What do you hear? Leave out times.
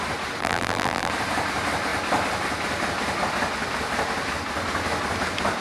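The 2007 Yamaha Midnight Venture's V4 engine idling steadily through an aftermarket exhaust.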